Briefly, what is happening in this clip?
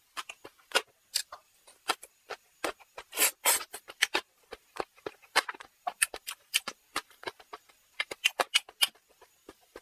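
Close-miked eating sounds: sucking and chewing at saucy, spicy seafood.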